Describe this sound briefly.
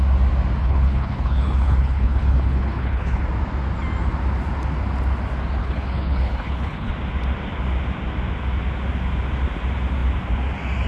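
Street ambience.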